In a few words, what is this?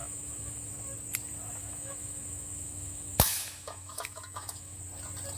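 BB gun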